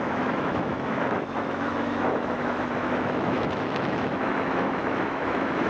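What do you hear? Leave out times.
Wind rushing over the microphone of a Yamaha XTZ 750 Super Ténéré at steady riding speed.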